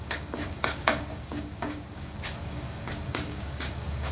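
An egg frying in hot oil with onions and chilies, sizzling steadily while a spatula stirs and breaks it up to scramble it, with light scrapes and taps against the pan about two to three times a second.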